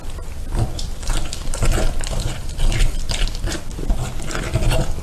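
Metal fork stirring a stiff paste of powdered sugar and milk for icing in a glass bowl: a quick, irregular run of scraping and tapping strokes against the glass, starting about a second in.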